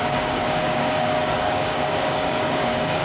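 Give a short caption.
A shop vacuum hooked to the saw's dust port starts with a short rising whine and runs steadily throughout.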